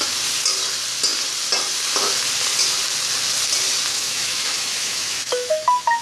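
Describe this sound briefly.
Chopped tomatoes and onions sizzling in mustard oil in a steel kadhai, with a steel spatula clicking and scraping against the pan as they are stirred.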